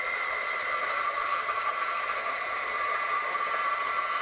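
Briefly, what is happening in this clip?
Makita GBP01 40V brushless cordless band saw with an 18-tooth blade running through rectangular steel tubing.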